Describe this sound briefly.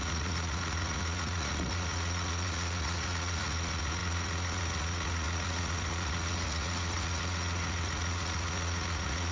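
Tractor-mounted NyVraa willow harvester at work cutting and chipping willow: a steady low engine drone under load, with a steady high whine above it.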